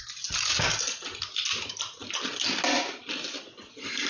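Several people biting into and chewing crunchy chips: an irregular run of crisp crackling crunches.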